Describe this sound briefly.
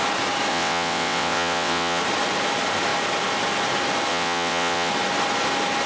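Steady loud rush of circulating water in a koi tank, with a constant mid-pitched hum running through it.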